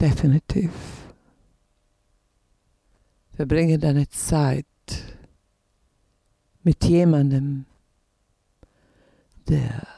Speech > Solo speech
FOR FREE. verbirnge deine Zeit nur mit jemandem, der stunden fahrien würde nur um dich kurz sehen zu können. If you like, thank you !!!